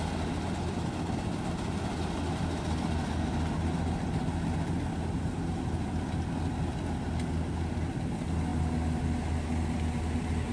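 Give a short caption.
Yanmar AW70V combine harvester's diesel engine and threshing machinery running steadily as it cuts rice through deep mud.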